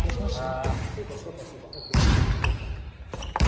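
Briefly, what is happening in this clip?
Basketball dribbled on a hardwood gym floor during a one-on-one, as a series of hard, irregularly spaced bounces that echo in the large hall.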